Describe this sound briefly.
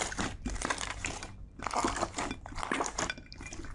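White aerated crispy slime being pressed and kneaded by hand, crackling and popping crisply.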